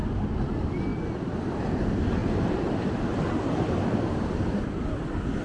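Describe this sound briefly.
Ocean surf washing onto a beach, a steady wash of noise, with wind rumbling on the microphone.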